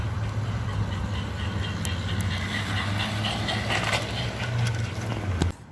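LGB 0-4-0 Porter G-scale model locomotive running past with its cars: a steady motor and gear hum, with the wheels clicking and rumbling on the track, loudest as it passes close. The sound cuts off suddenly near the end.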